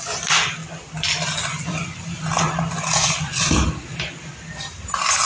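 Beagle puppy chewing and biting into a raw bitter melon: a series of scattered crunchy bites, the sharpest about half a second in.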